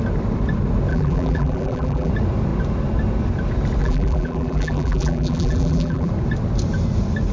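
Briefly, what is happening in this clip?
A car driving in city traffic, heard from inside the cabin: a steady low rumble of engine and road noise.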